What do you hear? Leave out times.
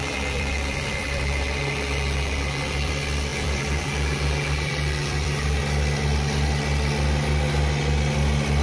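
Two diesel tractor engines, an Eicher 557 and a Swaraj 855, running hard under full load as they pull against each other in a tug-of-war.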